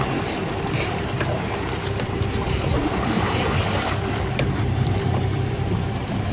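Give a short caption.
Suzuki 300 outboard motor idling steadily under a haze of water and wind noise, with a few faint scattered clicks.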